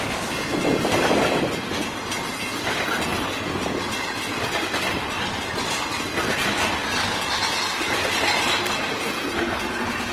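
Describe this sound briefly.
Double-stack container well cars of a freight train rolling past close by: steady rumble of steel wheels on rail with clickety-clack over the rail joints.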